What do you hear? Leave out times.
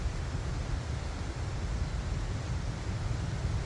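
Horseshoe Falls at Niagara, heard from the gorge rim: a steady rushing of falling water, heaviest in the deep lows, with no breaks.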